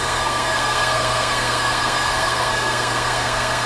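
Electric heat gun blowing steadily, a rush of air with a fan whine, shrinking heat-shrink tubing over soldered wire joints; it is switched off right at the end.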